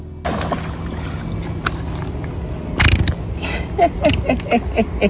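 An armored catfish hauled out of the river on a fishing line, with a sudden loud splash and thrash about two and a half seconds in, followed by a man's voice in a quick run of short falling sounds.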